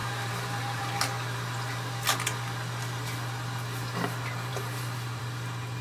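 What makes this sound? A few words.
toilet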